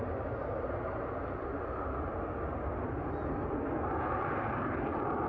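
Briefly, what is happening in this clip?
Hawker 400XP business jet's twin Pratt & Whitney Canada JT15D turbofans at take-off power through the take-off roll and lift-off.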